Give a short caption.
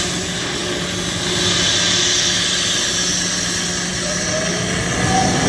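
CP class 5600 electric locomotive moving off with a train of passenger coaches.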